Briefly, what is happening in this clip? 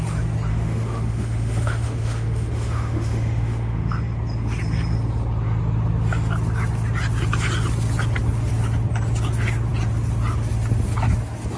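A golden retriever puppy and a small black puppy play-wrestling quietly, with soft whimpers and scattered rustles, over a steady low mechanical hum.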